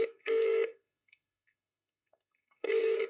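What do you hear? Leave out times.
Ringback tone of an outgoing phone call heard through a smartphone's loudspeaker while the call waits to be answered.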